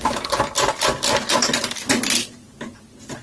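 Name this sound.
screwdriver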